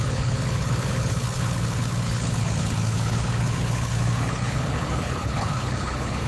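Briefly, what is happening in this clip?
Diesel tractor engines running steadily under load: a John Deere 5103 towing a Mahindra Arjun Ultra 555 that is stuck in paddy-field mud.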